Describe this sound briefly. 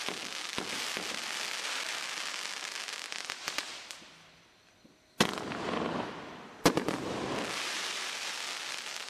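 A 500 g 30-shot consumer fireworks cake firing in four volleys.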